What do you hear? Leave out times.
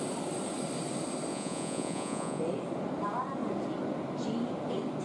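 Tokyo Metro Ginza Line 1000-series subway car heard from inside the cabin as it pulls out of the station into the tunnel: a steady running rumble.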